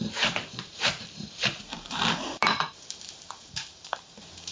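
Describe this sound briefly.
Kitchen prep sounds: scattered light clicks and knocks of a knife and avocado on a wooden chopping board.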